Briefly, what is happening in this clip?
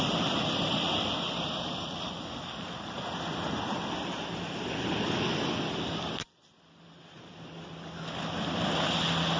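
Small waves breaking and washing up a sandy beach, with wind on the microphone.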